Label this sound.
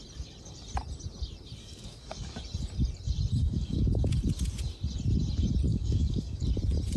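birds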